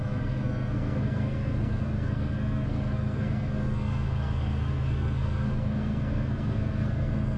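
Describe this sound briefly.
Valtra N 121 tractor engine running steadily at working speed, heard from inside the cab, while it drives the Claas Corto 290 FN front mower and JF SB 2802 rear mower through the power take-off. The hum is even, with no revving or breaks.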